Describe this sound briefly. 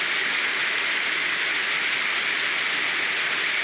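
Small waterfall splashing down a rock face into a rocky pool: a steady, even rush of falling water.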